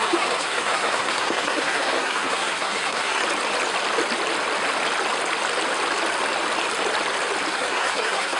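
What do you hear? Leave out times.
Shallow river water rushing steadily over stones and gravel.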